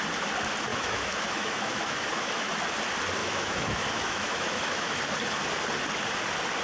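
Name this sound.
waterfall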